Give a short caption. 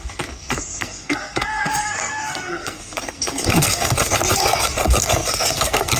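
Wire whisk beating a yellow egg mixture in a plastic bowl.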